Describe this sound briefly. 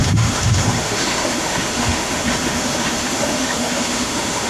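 A thin stream of liquid trickling steadily from a steel outlet spout on a condenser's collecting box into a partly filled plastic bucket, with small scattered drips and splashes.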